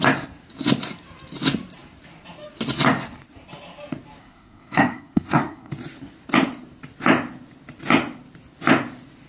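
Kitchen knife chopping raw potato on a wooden log-slice cutting board. About ten sharp, separate knife strikes hit the wood, with a short pause partway through.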